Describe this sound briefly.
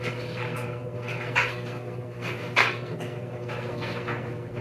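Steady low electrical hum with scattered light clicks and knocks at irregular intervals.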